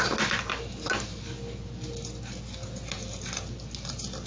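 A few sharp clicks and knocks of kitchen utensils handled on a wooden cutting board in the first second or so, then faint soft handling as a knife cuts along a raw prawn.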